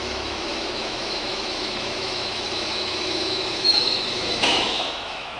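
Red concentrated radiator coolant pouring from a bottle into a plastic funnel on a car's coolant expansion tank, a steady trickle with a faint high tone. A sharp knock comes about four seconds in, and the sound then dies away.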